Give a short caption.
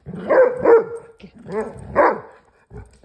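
Dog play-barking while the dogs tussle over a chew toy: about seven short, loud barks, mostly in quick pairs.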